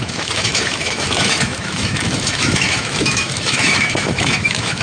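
Bicycle rattling and clicking over a rough, patched road, with tyre and wind noise underneath and irregular knocks, the sharpest at the start and about four seconds in.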